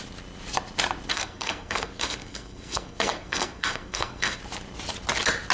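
A deck of tarot cards being hand-shuffled overhand, packets of cards slipping from one hand onto the other: a quick, irregular run of soft card snaps, two or three a second.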